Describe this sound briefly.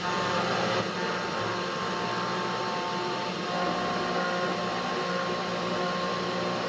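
Desktop CNC router (3018 Pro Max) engraving an acrylic plate under water with a V-bit. The spindle motor runs steadily while the stepper motors sing in steady tones that start, stop and change pitch as the axes move.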